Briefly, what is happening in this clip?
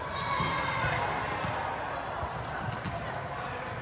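Indoor volleyball play in a large gym: sharp smacks of hands on the ball and balls bouncing on the hardwood floor, mixed with players' shouts and chatter that echo through the hall.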